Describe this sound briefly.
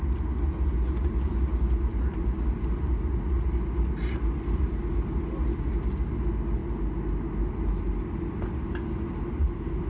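Cabin noise of a Boeing 737 rolling along the runway.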